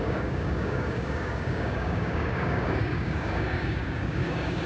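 Jet airliner passing overhead: loud, steady jet engine noise, heaviest in the low rumble, called a terrible noise at night.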